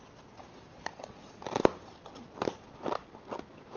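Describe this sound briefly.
Biting and chewing mouthfuls of crushed frost ice and thin ice pieces.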